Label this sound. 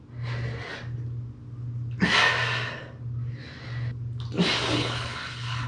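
water tap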